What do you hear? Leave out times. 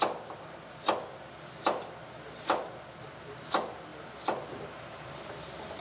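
Chef's knife chopping potatoes and carrots on a cutting board.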